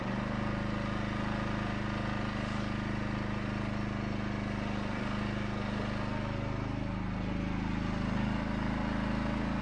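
Champion 2200 W petrol inverter generator running steadily while it warms up. Its pitch shifts slightly and it gets a little louder about six and a half to seven and a half seconds in.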